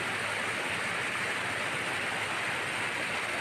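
Water rushing over a small spillway into churning white water: a loud, steady hiss that holds even throughout.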